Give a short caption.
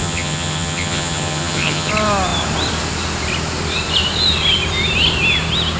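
Outdoor ambience of birds calling: short repeated chirps, later a few falling whistled calls, over a low background noise.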